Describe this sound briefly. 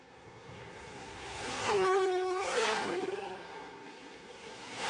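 Racing superbikes passing one after another, four in all, each engine note swelling to a peak and falling in pitch as it goes by. Two of them cut off sharply as the throttle is shut.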